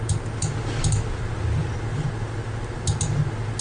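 A few faint computer mouse clicks, spaced out early on and then a quick couple near the end, over a low steady hum.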